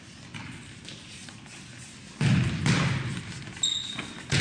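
Futsal ball being kicked and thudding on a gymnasium floor amid scuffling sneakers, with loud, sudden bursts of play about halfway through and again near the end. A short, high sneaker squeak on the floor comes about three and a half seconds in.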